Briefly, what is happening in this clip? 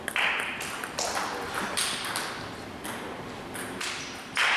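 Table tennis ball clicking off bats and the table in rallies, short sharp ticks coming and going through the whole stretch, with people's voices in the background.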